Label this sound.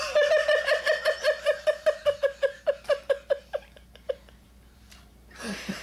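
laughter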